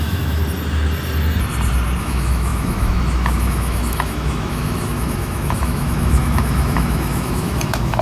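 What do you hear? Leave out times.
Steady low hum with a few small clicks and taps of hands fitting a greased bush and lock onto a gear shift cable end.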